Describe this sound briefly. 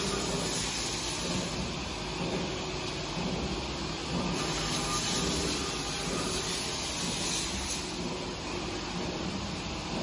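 An automatic weighing-filling and capping production line running, with a steady mix of motor hum and hiss from its conveyors and machines.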